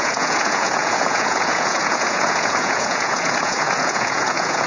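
Snooker arena audience applauding steadily, a long unbroken round of clapping for a completed break of 132.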